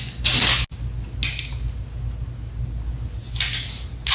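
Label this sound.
spray can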